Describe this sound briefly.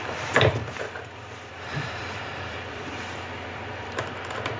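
Handling noises from hands working on a balsa-and-plywood RC model airplane's nose: a few knocks and clatters.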